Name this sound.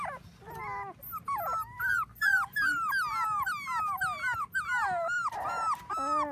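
puppy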